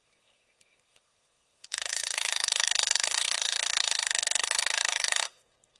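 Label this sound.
masking tape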